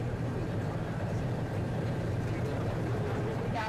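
A tour coach driving along, heard from inside the passenger cabin: a steady, loud low rumble of engine and road noise.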